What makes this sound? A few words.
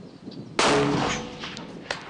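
rifle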